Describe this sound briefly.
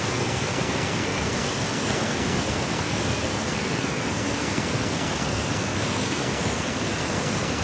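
The Parvati River in flood after cloudbursts, a fast muddy torrent making a loud, steady rush of water.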